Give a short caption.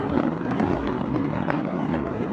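Wind buffeting the microphone: a steady, even rush of noise without letup.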